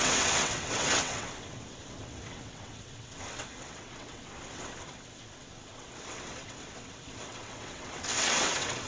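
Heavy thunderstorm rain falling steadily, an even hiss. Two brief louder swells of hiss rise and fall, one at the start and one about seven and a half seconds in.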